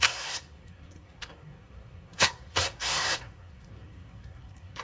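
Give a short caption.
Cordless power driver running in several short bursts as it backs the bolts out of the steel valve cover on a Predator 212 non-hemi engine.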